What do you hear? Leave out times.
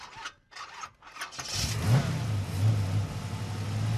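A car engine starting.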